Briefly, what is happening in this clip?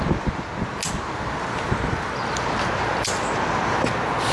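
Metal climbing hardware on a tree-climbing harness, carabiners and a zigzag friction device, clicking and clinking as the ropes are handled and clipped.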